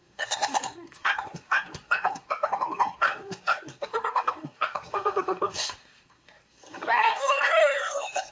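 A pit bull-type dog vocalizing in a quick run of short, high, whining calls, about two or three a second. Near the end it gives one longer wavering howl.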